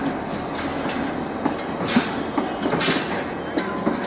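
Bogie stone hopper wagons of a freight train rolling past, their wheels clacking over rail joints in an irregular clickety-clack over a steady rumble, with short hissing bursts. A faint steady wheel squeal starts near the end.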